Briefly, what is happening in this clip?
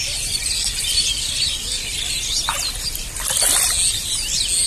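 Birds chirping and calling.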